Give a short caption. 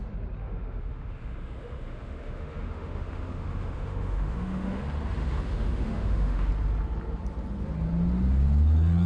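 Road traffic: a steady low rumble of car engines.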